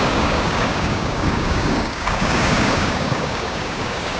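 Shallow surf washing in and out on the beach, with wind buffeting the microphone.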